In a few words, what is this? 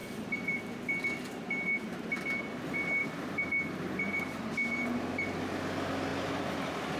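bus beeper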